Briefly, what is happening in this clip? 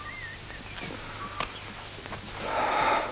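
Scattered animal calls with short warbling cries and a longer held cry.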